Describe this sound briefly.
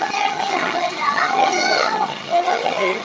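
Several young children shouting and chattering in high voices while they play.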